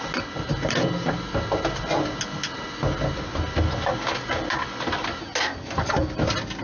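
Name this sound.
welder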